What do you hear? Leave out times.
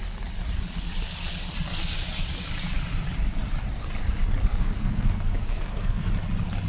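Wind buffeting a handheld microphone: a low, uneven rumble.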